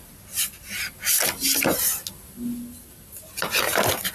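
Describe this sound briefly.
Paper pages of a large hardcover picture book being handled and turned by a child's hands.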